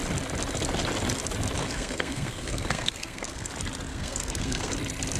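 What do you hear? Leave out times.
Mountain bike riding along a dirt singletrack: a steady rumble of tyres on the trail, with many small clicks and rattles from the bike.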